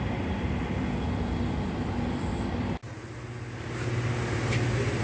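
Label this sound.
machinery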